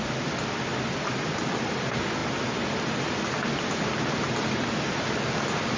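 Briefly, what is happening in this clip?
Steady hiss from open studio microphones, with a few light ticks.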